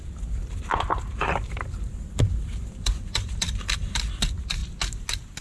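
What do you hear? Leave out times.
Hatchet striking flat stones: a few separate sharp knocks.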